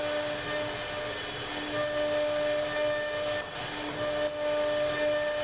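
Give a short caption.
CNC router spindle carving a wooden panel: a steady, loud whine over a hiss of cutting noise.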